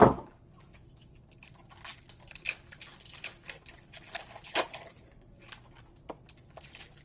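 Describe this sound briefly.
Cardboard trading-card boxes being torn open and packs handled.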